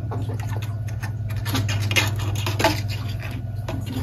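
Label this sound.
kitten paws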